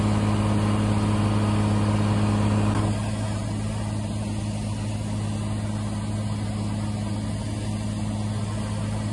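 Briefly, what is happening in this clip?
Cessna 182's piston engine and propeller droning steadily in cruise flight, heard inside the cabin, with a deep steady hum and its overtones.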